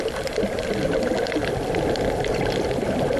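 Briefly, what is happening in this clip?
Underwater sound picked up by a camera in a waterproof housing: a muffled, steady wash of moving water with many scattered sharp clicks.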